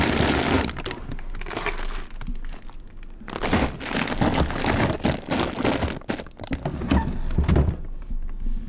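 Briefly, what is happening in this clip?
Plastic zip-top bags crinkling as they are handled, in several stretches with short pauses, along with thunks from a freezer drawer being handled.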